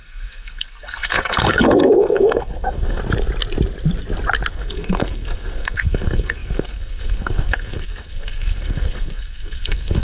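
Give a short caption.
Water moving and gurgling around a camera held underwater, heard through the housing as a low rumble scattered with small sharp clicks.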